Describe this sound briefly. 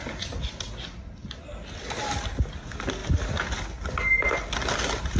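Pet beaver dragging a large plush toy across a hardwood floor: scuffing and rustling with a few dull thumps.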